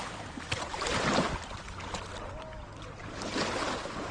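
Sea water washing and splashing in surges, three louder swells of noise over a steady wash.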